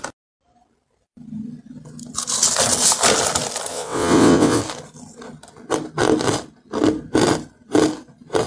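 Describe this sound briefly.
Close-miked biting and chewing of crumbly carbonated ice.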